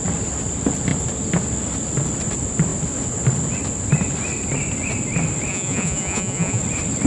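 Rainforest insects keep up a steady high-pitched drone, over soft, irregular footsteps on the wooden boards of a canopy walkway. About halfway through, a repeated call of about three notes a second joins in for some four seconds.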